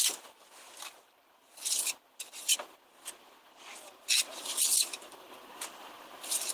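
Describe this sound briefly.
Steel pointing trowel scraping fresh mortar into the joints of brickwork: short, irregular scrapes, some in quick runs of two or three.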